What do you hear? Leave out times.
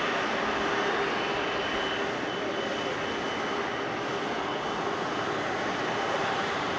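Boeing 777-300ER's GE90 turbofan engines running at low taxi power as the airliner rolls past.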